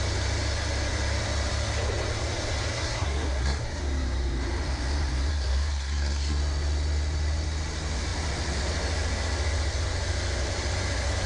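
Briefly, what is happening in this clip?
The Nissan PF6TB 12.5-litre turbocharged intercooled diesel of a Nissan Diesel KG48U truck crane running under way, a loud steady low engine note whose depth drops and comes back a few times.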